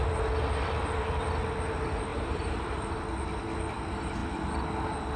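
Steady low outdoor rumble with a faint droning hum that slowly fades away.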